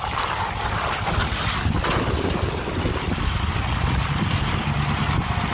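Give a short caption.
Wind buffeting a phone microphone held out of a moving Chevrolet Silverado's window, over the low rumble of the pickup driving on a wet dirt road.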